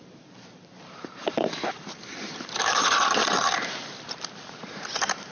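Close handling noise from a hand working an RC truck's wheel and suspension: a few sharp plastic knocks about a second in, then about a second of scraping rustle, and a couple of clicks near the end.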